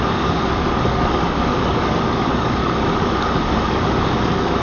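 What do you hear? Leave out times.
Steady hum of a vehicle engine idling.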